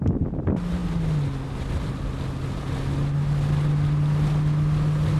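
Wind buffeting the microphone in gusts for about a second, then, after an abrupt change, a steady low hum that dips slightly in pitch, under an even hiss that stops just before the end.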